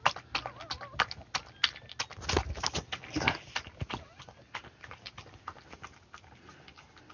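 A dog lapping milk from a wooden dish: quick, irregular wet clicks of the tongue, several a second, thinning out over the last couple of seconds.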